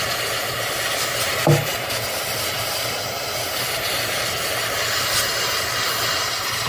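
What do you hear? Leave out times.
Hand-held gas torch burning with a steady hiss as its flame heats an ATV steering knuckle's bearing bore, expanding it so the new bearing can go in without pounding.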